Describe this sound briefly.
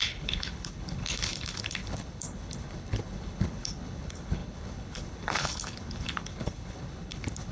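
Plastic piping bag full of slime glue crinkling and crackling as a hand squeezes and wrings it, in several short bursts with small sticky clicks between them.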